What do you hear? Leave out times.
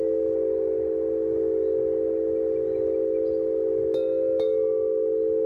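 Large handmade tubular bells ringing.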